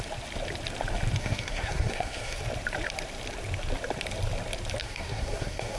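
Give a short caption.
Muffled underwater sound picked up by a camera under the water over a coral reef: a steady low rushing and sloshing of water with scattered small clicks.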